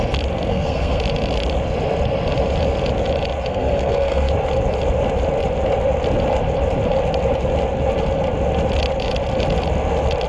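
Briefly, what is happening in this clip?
Steady rush of wind and road noise picked up by a camera mounted on a road bike's handlebars: wind buffeting the microphone with a low rumble, and the hum of tyres and frame vibration on asphalt.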